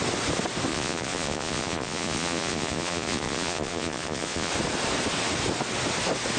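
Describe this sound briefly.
Steady rush of wind buffeting the microphone together with churning wake water behind a Nautique ski boat running at towing speed, with a low engine hum underneath. The noise is unbroken throughout, with no distinct events.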